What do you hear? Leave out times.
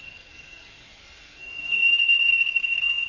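A single steady high-pitched tone that fades.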